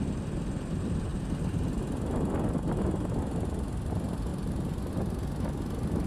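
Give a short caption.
Motorcycle engine running steadily while riding along a road, with wind rushing over the microphone.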